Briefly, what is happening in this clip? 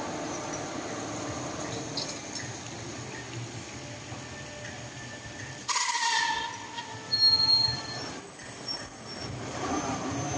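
An aging Top Spin thrill ride running its cycle: a steady mechanical hum from its drive, with creaks from the moving structure.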